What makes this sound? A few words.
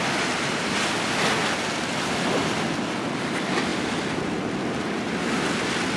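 wind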